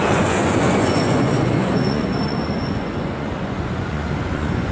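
Low-flying jet airliner passing overhead: a steady, loud rumbling engine roar with a high whine that slowly falls in pitch over the first second or so. The engine sound is a dubbed-in recording, not the original.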